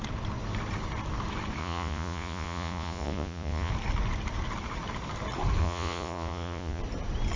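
Water lapping and splashing around a small boat while a hooked smallmouth bass is played on a bent spinning rod, with low rumbling surges about two-thirds of the way in and again near the end.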